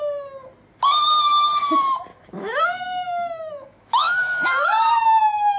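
A domestic cat meowing: four long, drawn-out meows, each rising and then falling in pitch, the last one the longest.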